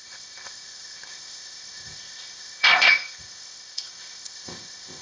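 Kitchenware clattering against an enamelled cast-iron pot: two quick loud clanks about two and a half seconds in, then a sharp click. This is followed by a silicone spatula stirring chopped onion and garlic in the pot, with faint soft knocks.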